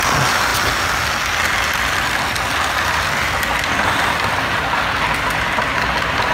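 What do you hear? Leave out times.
Model freight train rolling past close by.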